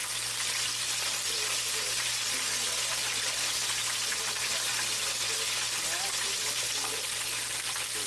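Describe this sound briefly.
Food deep-frying in hot oil in a Farberware electric deep fryer: a steady sizzle.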